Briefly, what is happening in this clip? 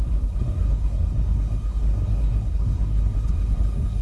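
Steady low rumble of a Beechcraft A36 Bonanza's piston engine running at low power, heard inside the cabin, with no change in pitch.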